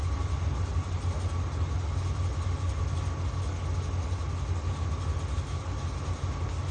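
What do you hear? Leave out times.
Tugboat diesel engines running steadily, a deep even rumble heard inside the wheelhouse, with a faint steady high whine over it.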